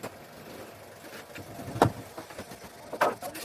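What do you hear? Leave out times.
Steel trowel scraping and rubbing over wet cement on a floor.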